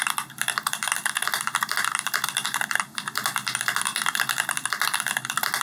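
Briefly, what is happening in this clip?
Continuous fast typing on a Cyberboard R2 mechanical keyboard with lubed JWICK Aloe 67 g tactile switches, an aluminium plate and GMK Laser ABS keycaps: a dense stream of key clacks.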